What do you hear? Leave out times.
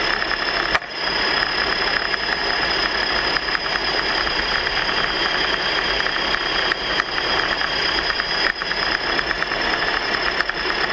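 A vehicle's motor running at a steady speed: a constant high whine over a low rumble.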